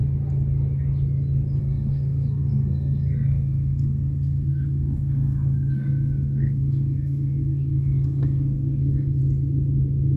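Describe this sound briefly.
A steady low hum, with faint scattered high chirps and clicks.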